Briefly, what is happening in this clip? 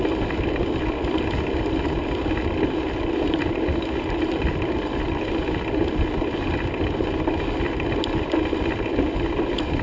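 Steady rumbling noise of riding a bicycle: wind on the microphone and road noise.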